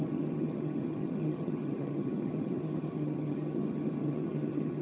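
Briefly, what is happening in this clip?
Boeing 737-900 heard inside the passenger cabin beside the wing during climb-out: the CFM56-7B turbofans and rushing airflow make a steady drone with a few held tones in it.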